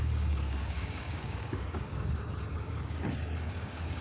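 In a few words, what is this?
truck engine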